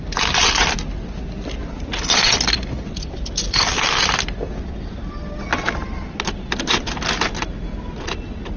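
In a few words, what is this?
toy utensils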